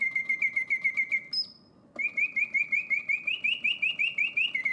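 Karl Griesbaum double singing birdcage automaton singing: its bellows-driven whistle gives a few falling swoops, then rapid warbling trills of about seven notes a second. There is a short break about a second in, then the trills resume, rising in pitch and then settling lower. The mechanism runs smoothly.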